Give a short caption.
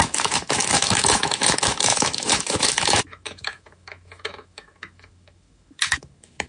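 Plastic toy pieces and packaging being handled.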